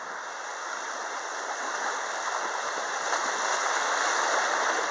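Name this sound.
river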